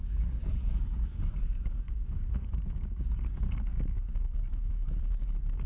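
Steady low rumble and wind buffeting heard from on board a small electric Power Racing Series car driving on asphalt, with many small clicks and rattles from the car.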